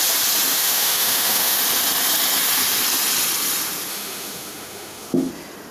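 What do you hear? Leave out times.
Sugar syrup poured into semolina roasted in hot ghee, sizzling and hissing as it hits the pan and steams.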